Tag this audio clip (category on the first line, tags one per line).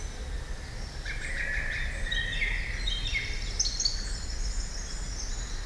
Soundscapes > Nature
alice-holt-forest
data-to-sound
field-recording
sound-installation
nature
Dendrophone
artistic-intervention
weather-data
soundscape
phenological-recording
raspberry-pi
natural-soundscape
modified-soundscape